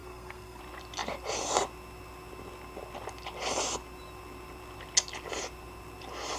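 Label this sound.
noodle slurping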